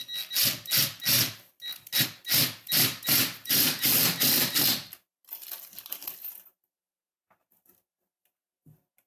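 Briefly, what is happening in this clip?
Cordless power drill driving screws into fibreboard in bursts.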